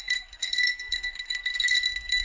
Ice cubes in a cocktail glass or pitcher
Ice cubes clinking and stirring in a glass or pitcher of juice, cocktail, beer or water; carried to a garden party or in a bar.